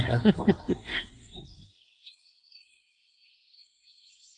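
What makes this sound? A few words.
laughter, crickets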